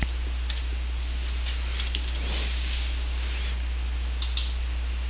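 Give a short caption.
Computer keyboard keys tapped irregularly, a few scattered keystrokes as figures are typed in, over a steady low hum.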